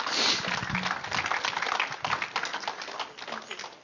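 Congregation applauding, many hands clapping at once and then thinning out toward the end.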